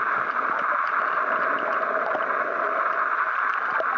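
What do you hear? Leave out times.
Underwater sound picked up by a waterproof compact camera held below the surface.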